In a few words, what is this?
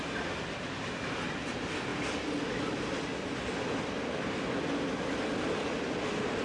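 freight train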